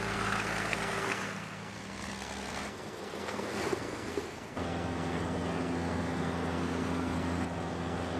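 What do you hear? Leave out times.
Diesel engines of Mercedes-Benz Unimogs and MB trac tractors driving past one after another at low speed. The engine sound swells and fades as each vehicle goes by, and changes pitch as a new one approaches.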